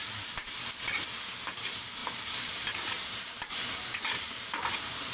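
Diced chicken breast and onion sizzling in a little olive oil in a wok, with a steady hiss. A spatula stirs the pieces, scraping and knocking against the pan at irregular intervals.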